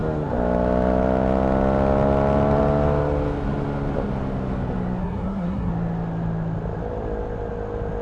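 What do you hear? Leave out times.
Motorcycle engine under hard acceleration.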